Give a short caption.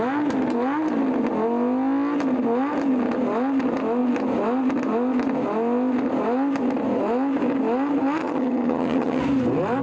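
Lamborghini Huracán V10 and Ferrari 458 Italia V8 being revved hard while stationary.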